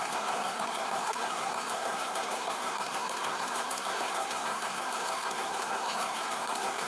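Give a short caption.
Motorised treadmill running with a walker on it: a steady motor hum and belt noise with fast, light ticking.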